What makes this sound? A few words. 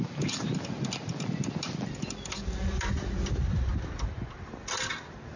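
allen key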